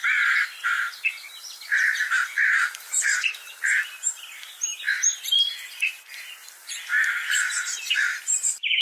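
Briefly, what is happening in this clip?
Wild birds calling: a long run of harsh, raspy calls.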